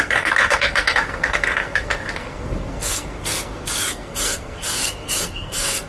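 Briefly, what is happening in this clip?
Aerosol can of Plasti Dip glossifier.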